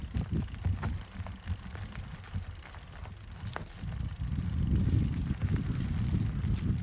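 Mountain bike ridden over a trail: wind rumbling on the microphone, with tyre noise and scattered clicks and rattles from the bike. It swells louder over the last few seconds.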